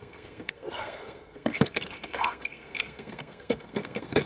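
Hinged wire grill basket rattling and clinking as its latch is worked and it is opened, a string of sharp metallic clicks over the last three seconds.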